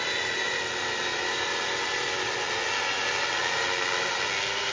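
Tarot X6 hexacopter hovering steadily, its six motors and 18-inch propellers giving an even, quiet hum.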